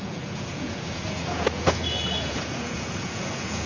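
Background noise of a crowded hall, a steady low hum with faint murmur of voices, broken by two sharp clicks close together about halfway through.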